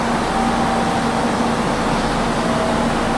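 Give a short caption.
Steady hum and whir of a limited express electric train standing at the platform, its air-conditioning and auxiliary equipment running, with a low steady tone under it.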